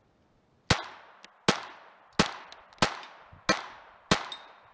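Glock 44 .22 LR pistol firing Federal AutoMatch rounds in steady single shots, seven of them about two thirds of a second apart, each with a short ringing tail. The even pace shows the action cycling without a stoppage.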